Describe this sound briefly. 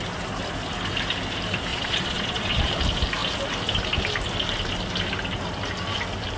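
Black stinky tofu deep-frying in a wok of hot oil.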